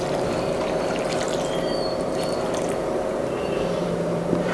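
Water poured from a plastic jug into a pan of simmering chicken soup, a steady pouring sound, with a short louder noise near the end.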